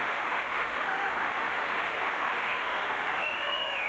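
Studio audience applauding, a steady dense clapping that holds at an even level.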